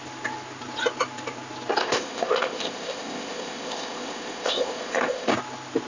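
Tin cans knocking and clinking against each other and the shelf as they are arranged by hand: a scattering of light knocks, bunched around two to two and a half seconds in and again around four and a half to five and a half seconds in.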